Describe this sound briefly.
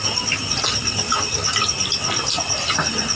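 Eating by hand: small wet mouth and finger sounds of chewing and smacking.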